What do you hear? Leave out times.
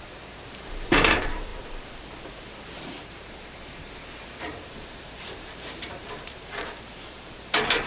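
Utility knife trimming the excess window screen mesh along the edge of the frame.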